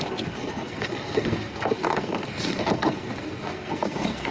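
Headlight dust cover being pushed and twisted back onto the back of the headlight housing by hand: scattered small clicks, scrapes and rustling of handling, with one sharper click about two seconds in.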